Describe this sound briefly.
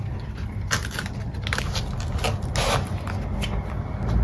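Fresh lettuce leaves rustling and crackling as they are handled and laid on a flatbread.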